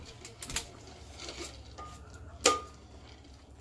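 Scattered light clicks and taps of hard ribbon candy pieces being handled in their plastic tray, with one sharp, briefly ringing clink about two and a half seconds in.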